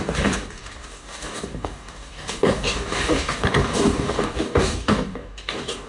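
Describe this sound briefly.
Cardboard boxes being picked up and set down on a tiled floor.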